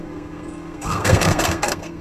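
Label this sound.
sewing machine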